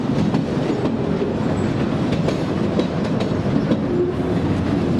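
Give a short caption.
Freight train of covered hopper cars rolling past: a steady rumble of wheels on rail, with wheel clicks over the rail joints.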